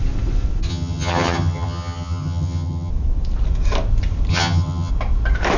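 Refrigerator door being opened and a glass bottle taken out: several separate clicks and knocks over a steady low rumble.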